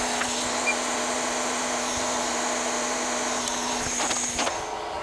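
Steady electric hum with a faint high whine from running microsoldering bench equipment. It cuts off suddenly about four seconds in, just after a few light clicks.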